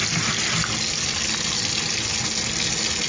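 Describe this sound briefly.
Kitchen faucet running a stream of water onto a wet maple wood cutting board while a hand rubs the board. The water runs steadily throughout.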